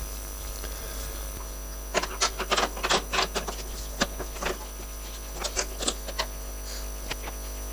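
Scattered light clicks and taps of small metal parts and hand tools being handled on a snow thrower during reassembly. They come in two clusters, one a little before halfway and one about three quarters of the way through.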